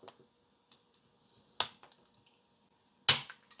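Cutting pliers snapping through the corner of a hard plastic SGC graded-card slab: one sharp crack near the end, after a lighter click about two seconds in.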